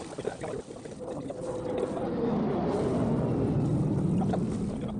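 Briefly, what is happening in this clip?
Small electric dewatering pump running steadily, with water trickling and pouring through its hoses as it pumps out a partly sunk boat.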